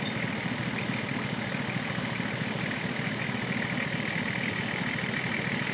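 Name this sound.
car engine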